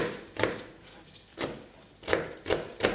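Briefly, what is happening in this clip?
Kitchen knife chopping onion on a plastic cutting board.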